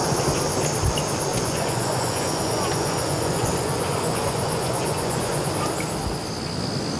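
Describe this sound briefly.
Chorus of insects trilling steadily, with a higher pulsing trill that comes and goes.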